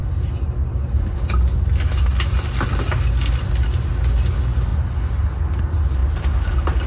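Dried gym chalk reforms crushed and crumbled in bare hands, giving scattered soft crunches and crackles of breaking powdery chalk, most of them in the first half. Under them runs a steady low background rumble, the loudest sound throughout.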